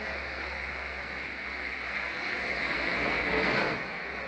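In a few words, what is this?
background noise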